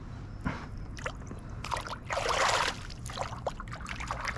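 Water sloshing and splashing around a kayak, with scattered small knocks and clicks. A louder splash comes about two and a half seconds in.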